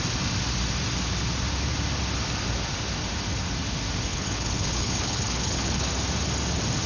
Little abandoned airport. Windy day.
Utenos rajono savivaldybė, Utenos apskritis, Lietuva, 12 September